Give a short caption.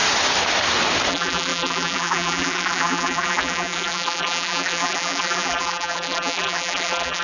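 Surf on a beach.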